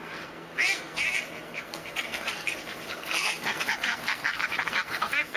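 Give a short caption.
Domestic ducks quacking.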